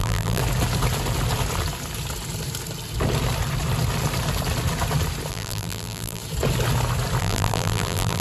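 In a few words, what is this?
water churning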